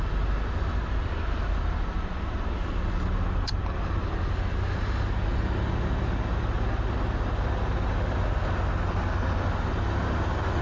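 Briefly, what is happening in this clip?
BMW R1150RT's boxer twin engine on the move in slow traffic.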